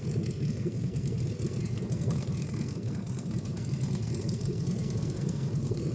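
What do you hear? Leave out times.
Chevrolet LQ4 6.0-litre V8 running on a stand, out of any vehicle, at a steady, rough-sounding speed.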